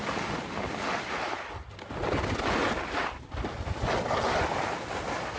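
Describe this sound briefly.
Wind buffeting the phone's microphone.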